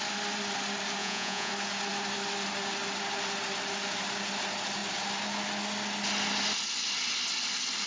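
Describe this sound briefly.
Claas Jaguar 970 self-propelled forage harvester chopping maize, with a John Deere tractor and trailer running alongside: a steady engine drone under a wide hiss.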